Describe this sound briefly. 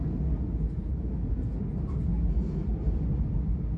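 Train running, heard from inside a passenger coach.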